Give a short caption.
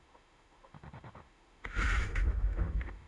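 Underwater noise picked up by a submerged camera: muffled low rumbling and bubbling in two bursts, with a few sharp clicks and knocks between them.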